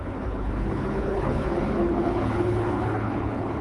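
A low rumble that builds to its loudest about two to three seconds in and then eases off.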